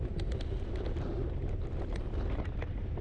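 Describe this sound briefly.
Steady, loud low rumble of wind buffeting a bicycle-mounted GoPro's microphone as the bike rolls along a dirt and gravel track, with frequent small clicks and rattles from the tyres and bike over the rough surface.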